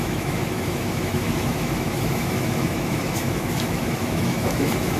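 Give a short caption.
Steady low background hum.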